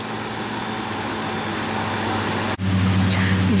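Steady rushing background noise, then an abrupt cut about three quarters of the way in to a louder, steady low mechanical hum. A man's voice starts over the hum just before the end.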